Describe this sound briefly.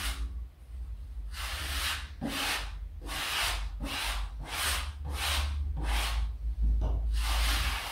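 Paper drywall joint tape being rubbed and pressed into an inside corner by hand.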